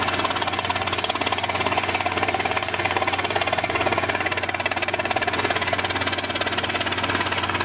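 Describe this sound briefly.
Robinson R22 helicopter's piston engine and two-bladed main rotor running steadily at close range as it hovers low and sets down on its skids.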